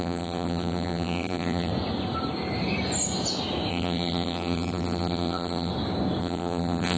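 Outdoor background ambience: a steady low rumble with a few short, high chirps, and a brief high falling whistle about three seconds in.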